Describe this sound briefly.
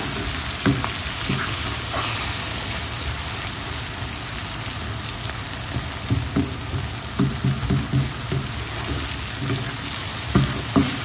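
Sliced onions and tomatoes sizzling in hot oil in a non-stick wok, stirred and scraped with a wooden spatula with small scattered clicks.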